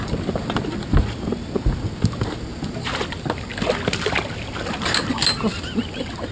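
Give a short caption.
Scattered light knocks and clicks of fishing gear being handled on a boat.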